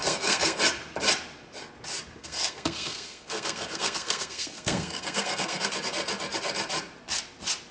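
Metal Allen wrench scraped along sandpaper-like grip tape over the edge of a scooter deck in a quick, irregular series of scraping strokes, creasing the tape to mark the line to cut along.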